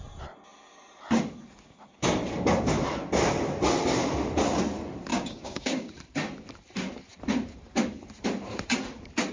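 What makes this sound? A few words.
footsteps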